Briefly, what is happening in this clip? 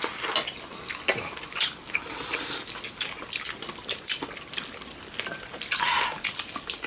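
Several people eating close to the microphone: crunching and chewing crispy deep-fried pork belly (lechon kawali), with lip smacks. A few longer slurps of sinigang pork soup are heard from spoons.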